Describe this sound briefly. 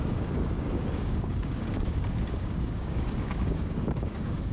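Steady wind buffeting on the action camera's microphone from a fast downhill mountain bike descent, mixed with the tyres rolling over loose dry dirt and gravel.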